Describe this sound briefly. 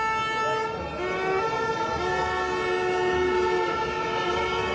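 Horns blowing long, steady held notes, several pitches sounding together.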